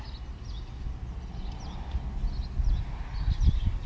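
Outdoor ambience: a steady low rumble with small birds chirping faintly in the background, and a few dull knocks near the end.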